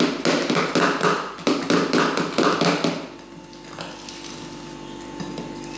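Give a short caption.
A metal utensil beating yogurt cake batter by hand in a bowl.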